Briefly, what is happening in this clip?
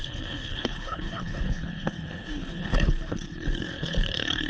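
Dirt bike running on a trail ride, with heavy low wind rumble and a scatter of sharp knocks.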